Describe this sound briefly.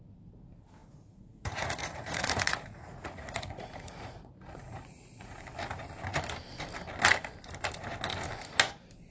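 Handling noise of small plastic action-figure hands: rustling and clicking in two stretches.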